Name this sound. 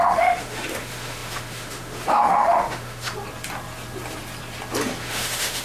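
dog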